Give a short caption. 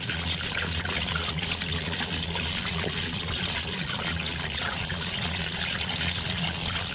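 Steady trickle of running water, even and unbroken.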